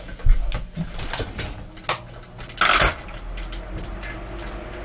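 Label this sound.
toy cars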